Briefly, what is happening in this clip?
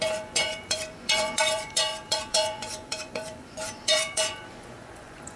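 Wooden chopsticks scraping and tapping against a frying pan and a ceramic plate as a stir-fry is served out, giving many sharp clinks, some with a short ring.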